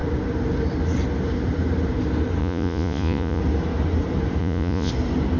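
Steady low rumble of a moving vehicle, with a few brief high clicks.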